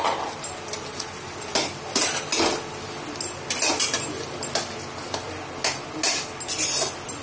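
A steel spoon stirs lumps of roasted khoya into boiling sugar syrup in a steel kadhai. It scrapes and clinks against the pan in irregular strokes, about one or two a second, over the steady hiss of the bubbling syrup.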